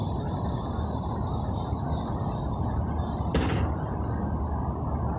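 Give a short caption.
Steady chorus of insects, a continuous high-pitched hum, over a low outdoor rumble.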